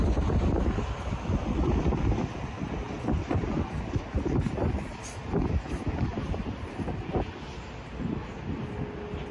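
Wind buffeting the microphone in gusts, loudest in the first couple of seconds and easing toward the end.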